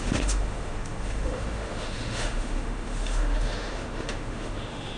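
Soft, wet eating sounds of a rice-and-curry meal: faint squishes with a few small clicks.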